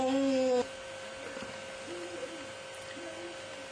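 A single hooting "ooh" voiced on one steady pitch for under a second at the start, followed by a few faint, short voice sounds.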